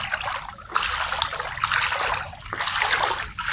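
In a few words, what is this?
water splashing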